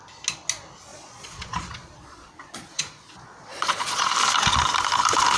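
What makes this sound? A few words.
toy motor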